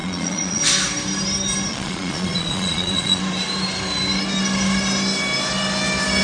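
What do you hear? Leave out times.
Diesel freight train passing.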